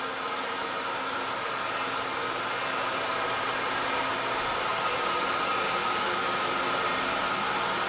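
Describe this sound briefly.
Citizen L20 CNC Swiss-type screw machine running: a steady mechanical hum with a high, unbroken whine.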